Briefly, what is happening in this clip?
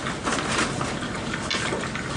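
Five-week-old Dogo Argentino puppies lapping and slurping together at a dish: a busy, irregular patter of small wet clicks.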